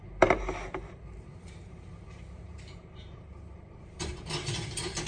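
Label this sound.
plate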